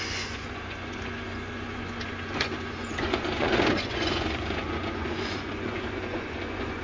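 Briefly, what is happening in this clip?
Car engine running at low speed, heard from inside the cabin as a steady low hum.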